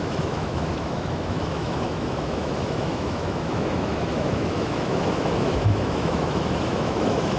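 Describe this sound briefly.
Rough inlet surf and a yacht's wake rushing and breaking, with wind buffeting the microphone in a few short sharp thumps and a low engine drone underneath.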